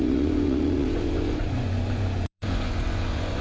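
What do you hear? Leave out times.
Italika motorcycle engine running at a steady cruising speed.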